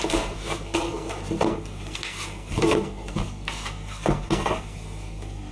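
Cardboard packaging being handled as a cloth-wrapped laptop is lifted out of its box: a string of short knocks, scrapes and rustles from the cardboard box and its moulded cardboard end inserts, a few each second.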